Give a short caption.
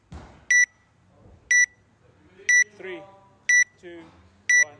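Workout timer counting down.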